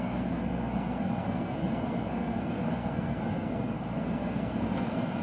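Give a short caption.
JCB backhoe loader's diesel engine running steadily as the machine works.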